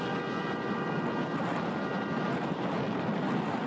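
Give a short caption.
Vehicle driving fast across desert sand, its engine and tyre noise mixed with heavy wind on the microphone.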